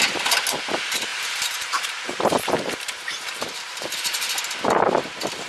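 Metal clinks and knocks of hand tools and parts being handled on a truck's rear frame and axle, in three short clusters: at the start, about two seconds in, and about four and a half seconds in.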